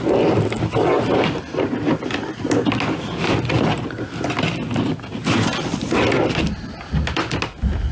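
Wires being pulled out of a bundled Ford 5.0 EFI wiring harness: irregular rustling and scraping of plastic-insulated wires rubbing through the loom, with small clicks and taps as they are handled.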